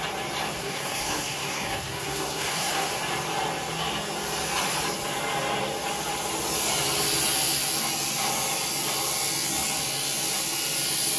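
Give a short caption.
Electric sheep-shearing clippers running steadily as they cut through a sheep's fleece.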